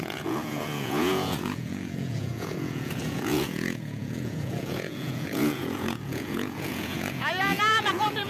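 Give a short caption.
Motocross dirt bike engines racing, revving up and down.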